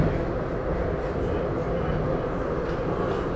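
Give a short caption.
The inside of a SEPTA Regional Rail electric train car while it is moving: a steady rumble of wheels on the track with a steady hum.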